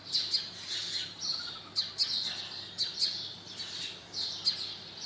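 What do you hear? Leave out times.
Small birds chirping over and over, a steady run of short high chirps with a few fainter, longer whistled notes.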